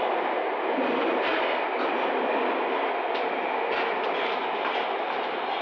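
MARTA Breda CQ312 rapid-transit railcar running along the track, heard from inside the car: steady running noise with a few sharp clicks from the wheels and rails.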